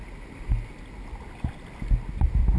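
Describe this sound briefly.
Kayak paddle strokes in calm river water.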